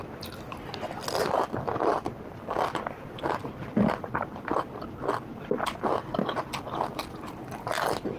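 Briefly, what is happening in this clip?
Crisp pani puri shells stuffed with green chillies being bitten and chewed, an irregular run of crunches and chewing with a few louder crunches here and there.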